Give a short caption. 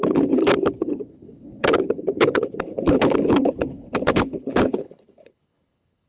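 FPV freestyle drone crashing into brush.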